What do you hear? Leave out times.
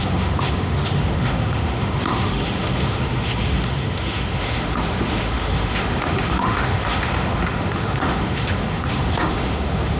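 Tennis balls struck by rackets in a baseline groundstroke rally.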